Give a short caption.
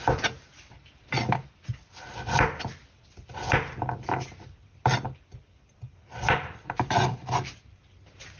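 Kitchen knife slicing carrot on a wooden cutting board.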